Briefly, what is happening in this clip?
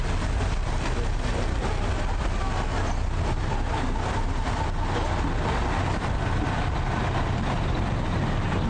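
Coach buses and police vans driving slowly past in a convoy: diesel engines running and tyres hissing on wet tarmac.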